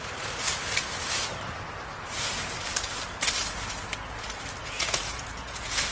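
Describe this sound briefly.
Footsteps in dry leaves and twigs: uneven rustling, crackling steps.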